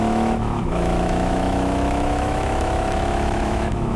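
Honda VTX1800 V-twin engine under hard acceleration in a 0 to 60 run. Its pitch rises steadily, dips at a gear change about half a second in, then climbs again through the next gear until another shift near the end, with wind noise over it.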